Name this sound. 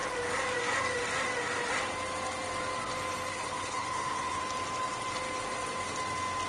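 tap water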